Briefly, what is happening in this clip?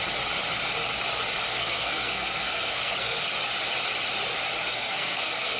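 Battered chicken wings shallow-frying in oil in a cast iron skillet: a steady, even sizzle.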